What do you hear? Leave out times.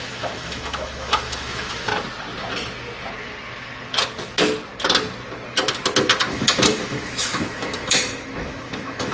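Hands handling a desktop computer case.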